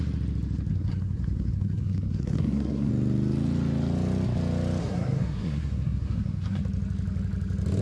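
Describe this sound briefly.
ATV engine revving up and falling back again and again as the quad is driven through a deep mud hole, the throttle worked hard to keep the tyres pulling through the mud.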